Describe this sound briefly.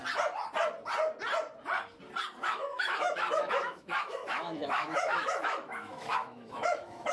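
Many caged dogs barking and yapping at once in a crowded kennel: a dense, unbroken chorus of overlapping barks.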